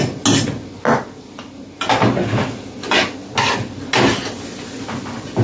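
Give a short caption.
Metal utensils clinking, knocking and scraping against a skillet as pieces of beef are cut up and turned in the pan. The clicks come in irregular clusters with quieter gaps between.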